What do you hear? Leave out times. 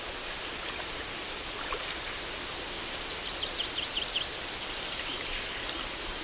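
Outdoor ambience: a steady, even rushing like running water, with a few faint, short high chirps here and there.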